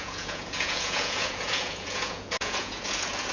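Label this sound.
aluminium foil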